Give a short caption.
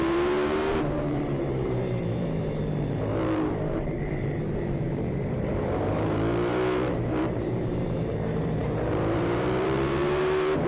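Single-cylinder four-stroke pitbike engine racing hard, heard from the rider's helmet. The revs climb in long rising sweeps and drop sharply several times at gear changes and when the throttle is closed for corners, with other pitbikes running close by.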